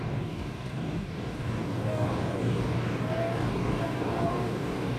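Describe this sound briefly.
Automatic car wash heard from inside the car's cabin.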